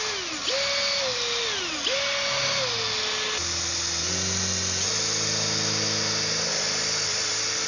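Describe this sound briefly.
Cordless drill with a 12 mm Forstner bit boring through the plastic casing of a Starlink dish base. The motor whine comes in three short bursts, its pitch sagging as the bit bites.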